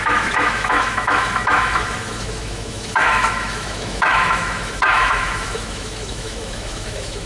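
Struck percussion knocking in a quick run of strikes with a short ringing tone. The strikes slow and fade within the first two seconds, then come three louder single ringing blows about a second apart.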